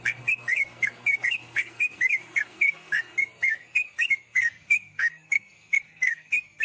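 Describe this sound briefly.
Yellow-vented bulbul (trucuk) singing a long, loud 'ropelan'.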